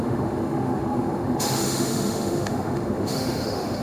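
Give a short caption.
TfL Rail Class 315 electric multiple unit at the platform with a steady hum and rumble from its equipment.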